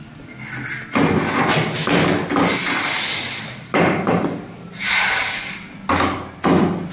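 Long aluminium plastering rule worked over fresh cement plaster and scraped clean on the rim of a mortar bucket: several sharp knocks of the rule, with two longer scrapes in the middle.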